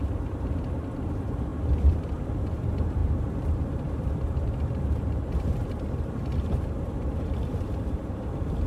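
Steady low rumble of a car driving along a road.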